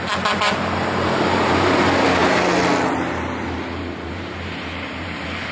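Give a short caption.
Vintage trucks driving past one after another.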